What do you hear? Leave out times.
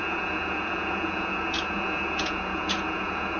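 Icom IC-756PRO III transceiver's speaker giving steady hiss and static from the 17-metre band on single sideband, with no station being heard.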